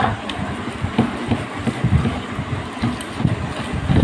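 Ripe palm fruit rubbed back and forth on a flat steel grater over a steel bowl to scrape out its pulp: irregular scraping strokes with dull knocks and a few sharper clicks.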